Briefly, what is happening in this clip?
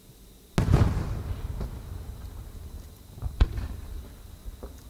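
Aerial firework shells going off.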